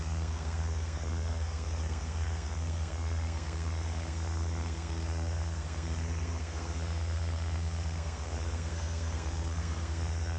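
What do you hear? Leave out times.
Multirotor drone's motors and propellers running steadily in hover or flight, picked up by a camera mounted on the drone: a strong low hum with a few steady pitched tones over a hiss of rotor wash.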